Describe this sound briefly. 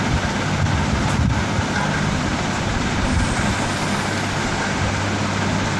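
Pencil lines being drawn along a plastic ruler on paper.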